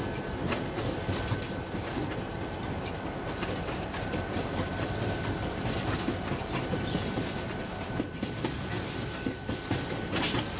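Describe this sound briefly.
Diesel locomotive CNW 6847 heard from its cab: the engine runs under power with a strong low drone and several steady whining tones.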